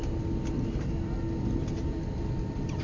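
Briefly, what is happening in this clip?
Steady low rumble of an Airbus A321neo's cabin stopped at the gate, with a faint steady whine and scattered light clicks and knocks from the cabin.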